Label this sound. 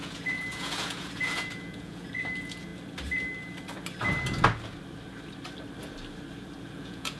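water tap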